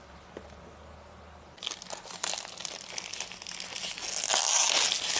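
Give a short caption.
Clear plastic shrink wrap being torn open and peeled off a phone's retail box, crinkling and crackling.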